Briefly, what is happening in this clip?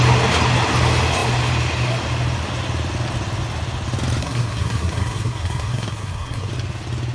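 GEK-class diesel-electric locomotive 4018 hauling a passenger train past.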